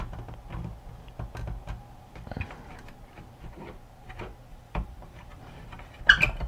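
Light, scattered ticks and clicks of hands handling an amplifier's volume control potentiometer and its mounting hardware while fitting it back onto the circuit board, with two louder clicks close together near the end.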